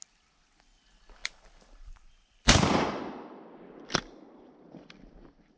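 A single shotgun shot about two and a half seconds in, its echo dying away slowly through the woods, followed a second and a half later by one short sharp click. Before the shot, faint rustling and snapping of brush.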